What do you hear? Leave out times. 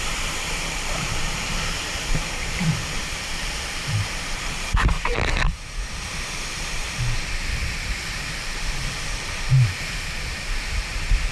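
Waterfall water rushing and splashing around a helmet-mounted action camera, a steady hiss with water washing against the camera.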